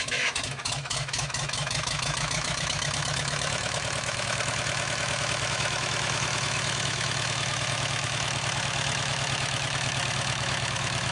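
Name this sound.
diesel engine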